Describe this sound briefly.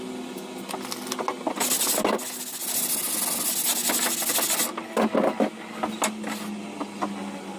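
Sandpaper rubbed along a rusty, pitted steel crosscut saw blade.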